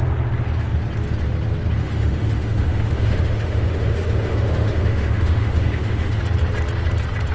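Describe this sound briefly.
Boeing Stearman PT-13D's Lycoming R-680 nine-cylinder radial engine and propeller running steadily at low power as the biplane lands and rolls out along the runway.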